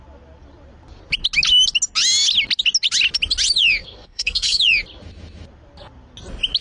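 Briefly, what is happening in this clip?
European goldfinch singing: bursts of quick twittering and tinkling notes separated by short pauses.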